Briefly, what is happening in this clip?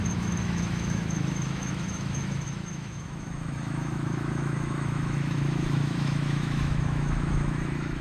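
An engine running steadily.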